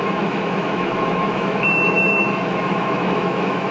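A steady hum with a single short high-pitched beep, under a second long, about two seconds in: the driving simulator's takeover-request alert.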